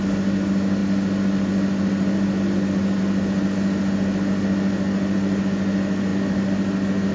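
A steady machine hum with a low tone and an even hiss underneath. It does not change.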